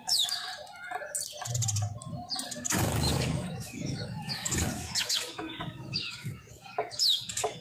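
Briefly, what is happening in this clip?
House sparrows chirping: repeated short, high chirps with several sharp downward-sliding notes.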